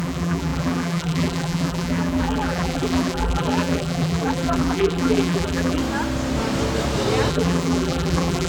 berlin: maybachufer - the city, the country & me: party boat
party boat on landwehrkanal passing by
the city, the country & me: august 20, 2010
Berlin, Deutschland, 20 August